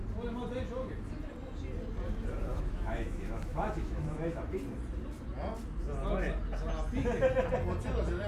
after hours on the bike, having a break at a pub in Tezno.